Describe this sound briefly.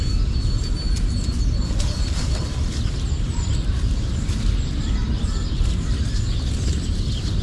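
Small wild songbirds giving faint, short high chirps now and then over a steady low outdoor rumble.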